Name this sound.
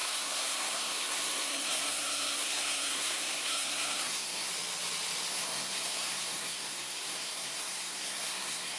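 turbine engine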